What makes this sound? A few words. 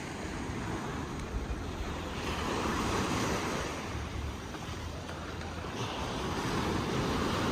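ocean waves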